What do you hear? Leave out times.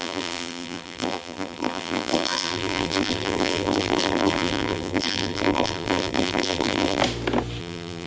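Hand screwdriver driving mounting screws into a plastic glovebox extension: irregular small clicks and taps of the tool and screws against the plastic.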